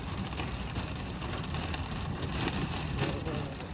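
Loaded shopping cart rolling over rough parking-lot pavement: a steady rumble with some rattling.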